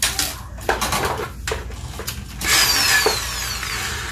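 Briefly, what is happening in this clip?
Crinkling of a small plastic packet of hinge screws being opened and handled.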